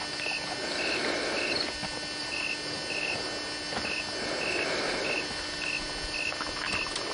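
A cricket chirping faintly and steadily, about two short chirps a second.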